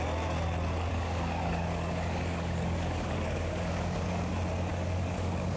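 Diesel engines of steel river cargo barges running close by, a loud, steady deep engine hum that strengthens right at the start, over the wash of water.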